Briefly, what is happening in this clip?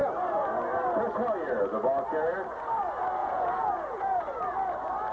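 Football crowd in the stands yelling and cheering during a play, many voices overlapping at once, with a muffled, dull sound.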